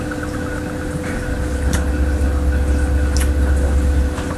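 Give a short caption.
A man taking a swig of beer from a glass and swallowing.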